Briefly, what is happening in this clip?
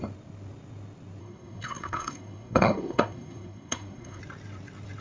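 Metal spoon clinking a few times against a ceramic bowl while stirring curd (yogurt).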